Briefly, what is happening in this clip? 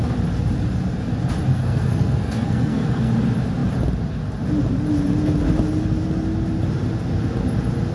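Inside a moving city bus: its engine hum and road rumble, the engine pitch slowly rising and falling several times as the bus speeds up and slows down.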